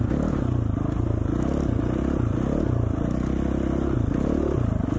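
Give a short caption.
KTM 450 dirt bike's single-cylinder four-stroke engine running under way, its pitch rising and falling again and again with the throttle.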